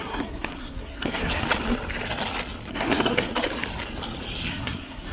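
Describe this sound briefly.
Mountain bike rolling fast down a rough, rutted dirt singletrack: steady tyre noise over dirt and stones with frequent knocks and rattles from the bike, some louder clattering patches, and wind on the microphone.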